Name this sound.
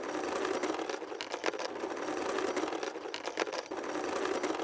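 chain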